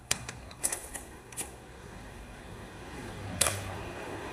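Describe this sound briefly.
Ceramic dishes clinking on a table as a plate of rice is set down.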